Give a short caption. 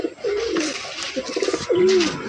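Domestic pigeons cooing over and over.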